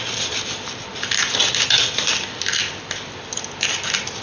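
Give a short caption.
Kitchen knife cutting through a sheet of set orange jelly on butter paper: a string of short, scratchy strokes as the blade is drawn through the jelly and scrapes the paper beneath.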